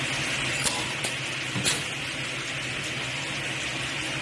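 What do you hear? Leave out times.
Lampshade spot welding machine running with a steady electrical hum and hiss.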